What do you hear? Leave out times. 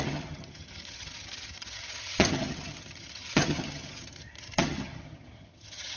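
Aerial fireworks bursting in the sky one after another.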